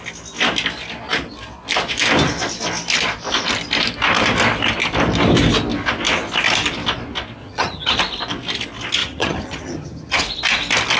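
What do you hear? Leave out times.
European goldfinches in a wire cage giving short chirps and twitters, mixed with many sharp clicks and knocks from the birds moving about the cage.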